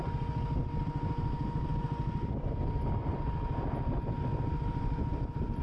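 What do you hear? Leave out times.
KTM RC 200 single-cylinder engine running steadily as the bike is ridden slowly over a rough dirt trail, with wind rushing on the microphone.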